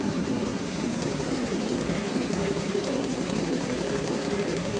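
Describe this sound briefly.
Norton V4 superbike's V4 engine running steadily at low speed, just after its first start and rolling-road test, as the bike is ridden off the bench. No revving.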